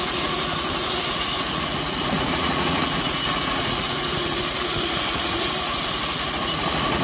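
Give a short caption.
Homemade bandsaw mill running steadily while its blade rips acacia wood into long thin strips. A hiss of cutting swells and eases as each board is fed through.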